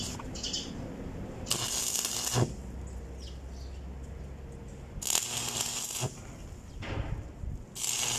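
Stick (arc) welder on a steel forklift exhaust pipe: three short crackling bursts of arc, each about a second long, as the electrode is struck and short tack welds are laid.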